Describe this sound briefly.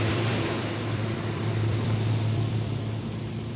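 Diesel trucks passing on a road: engine drone with tyre and wind rush, swelling as each nears.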